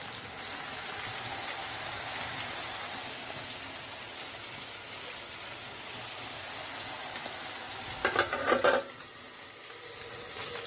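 Cornflour-dusted paneer cubes sizzling steadily as they shallow-fry in oil on a tawa. A brief clatter about eight seconds in.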